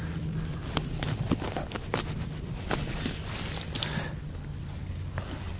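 Dry pine needles and twigs crackling and rustling as a mushroom is dug and pulled out of the forest-floor litter, in a run of small irregular clicks and snaps.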